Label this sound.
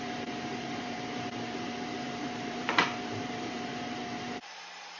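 machine hum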